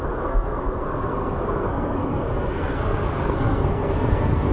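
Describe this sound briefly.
Airbus A320-family airliner's jet engines running as it rolls along the runway.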